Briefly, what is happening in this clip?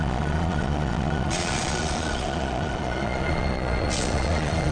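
Diesel freight locomotive moving slowly, its engine giving a steady deep rumble.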